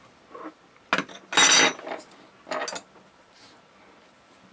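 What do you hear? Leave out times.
Small clicks and taps of hands handling rope and a metal splicing fid on a wooden table.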